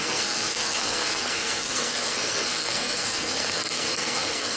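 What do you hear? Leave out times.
A pan of rice sizzles and bubbles steadily on the stove.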